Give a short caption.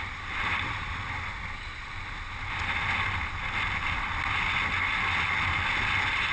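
Wind rushing over the microphone of a camera mounted on a road bicycle riding at speed, over a steady low road rumble.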